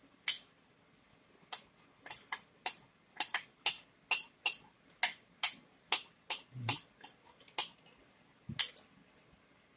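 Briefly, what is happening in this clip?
Eating with a spoon and fork from a ceramic plate.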